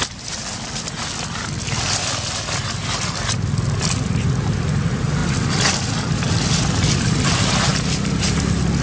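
Dry fallen leaves crackling and rustling under the feet of a walking macaque, over a steady low rumble that grows louder about one and a half seconds in.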